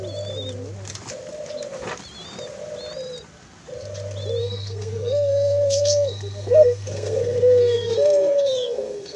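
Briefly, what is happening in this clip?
Domestic Barbary doves cooing in low, repeated rolling coos.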